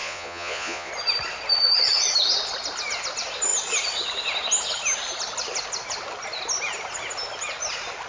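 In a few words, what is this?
birds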